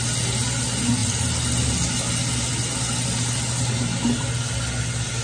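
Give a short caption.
Bathroom sink tap running steadily, with a steady low hum underneath.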